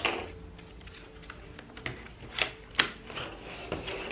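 Sharp plastic clicks and knocks, about half a dozen spread out, as a laptop and its battery are handled and the laptop is lifted and turned over on a table.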